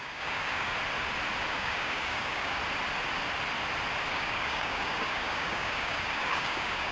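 Steady rushing outdoor noise of the forest ambience, which jumps suddenly louder about half a second in and then holds even, with a faint click or two near the end.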